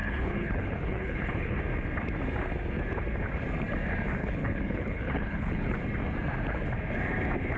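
Steady wind rush and road rumble inside a car cruising at highway speed, with wind buffeting the microphone.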